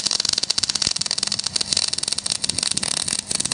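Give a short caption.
MIG welder running a continuous weld on steel angle-iron bracket: a steady, dense crackle and sizzle of the arc with spatter.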